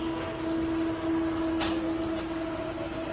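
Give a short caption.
Tap water running and splashing into a stainless steel sink as shrimp are rinsed by hand, over a steady hum.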